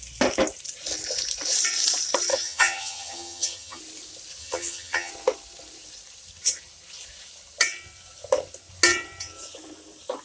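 Sliced onions frying in hot oil in an aluminium pot while a spatula stirs them, knocking and scraping against the pot so that it rings briefly after several of the strokes, over a light sizzle.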